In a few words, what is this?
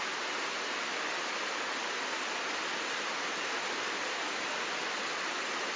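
waterfall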